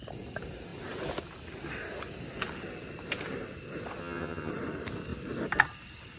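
Insects chirring in a steady high-pitched drone, with a soft rustle underneath and a few sharp clicks, the loudest about five and a half seconds in.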